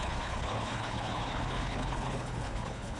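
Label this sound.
truck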